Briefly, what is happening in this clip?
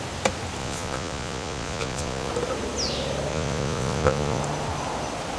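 Cut wooden sticks knocking against each other as they are laid one by one across a pole frame to make a chair seat: a few short, sharp knocks.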